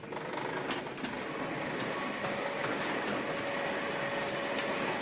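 Passenger carriage of a diesel-hauled train running along the line, heard from inside: a steady rumble and rattle of wheels on rail. A faint steady tone joins in about two and a half seconds in.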